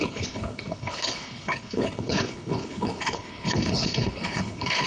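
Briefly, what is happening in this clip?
Border terrier eating with its head down in a dish: faint, irregular crunching and clicking.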